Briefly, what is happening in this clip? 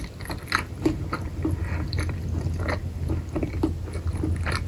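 Close-miked chewing and biting of hard-boiled egg and garlic shrimp.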